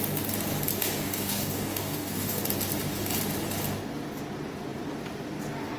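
Stick welding with E6013 electrodes on steel: the arc's crackle and sizzle over a steady low hum, cutting off about four seconds in when the arc is broken.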